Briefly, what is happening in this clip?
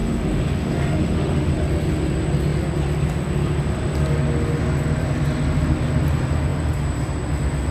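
Steady low machine rumble, with indistinct voices mixed in and a faint high whine throughout.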